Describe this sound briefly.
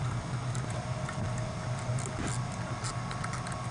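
Hand driver tightening the mounting bolts of LED lights on a light bar: scattered light metal clicks and ticks of the tool and bolts against the light housings, over a steady low hum.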